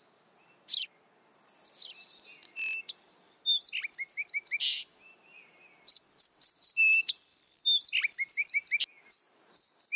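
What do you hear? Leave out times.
Sparrows chirping.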